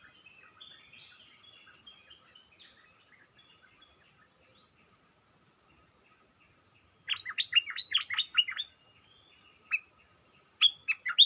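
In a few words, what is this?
bulbul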